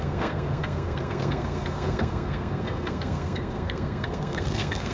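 Camper's engine and tyres running at low speed, heard inside the cab, with a light regular ticking about twice a second.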